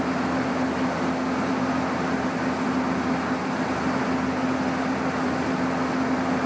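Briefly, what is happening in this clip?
Compressed air hissing continuously from a leaking unloader (UL) valve under an Indian Railways electric locomotive, over a steady hum from the locomotive; the leak has cut off the locomotive's tractive effort.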